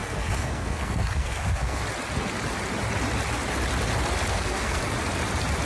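Fast, shallow water rushing over a low concrete weir: a steady, even rush of flowing water.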